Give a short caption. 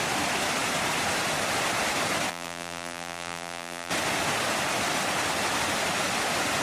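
Steady rush of falling water from the Kravica waterfall and its river cascades, an even roar with no single splashes.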